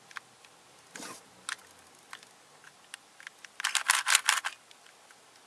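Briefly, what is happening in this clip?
Plastic pieces of a Square 2 twisty puzzle clicking as it is handled and its layers are twisted: scattered single clicks.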